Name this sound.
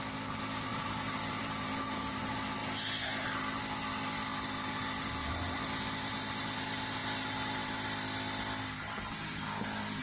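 machine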